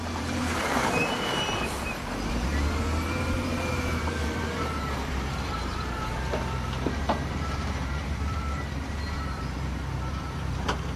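SDLG wheel loader's diesel engine running under load as the loader drives its bucket into a pile of rock and dirt; the engine gets louder about two and a half seconds in. A few sharp knocks come through late on.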